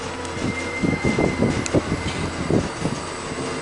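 Otis traction elevator car in motion: a steady low hum with a thin high whine that comes in about a second in and holds, and irregular low knocks and rumbles in the car.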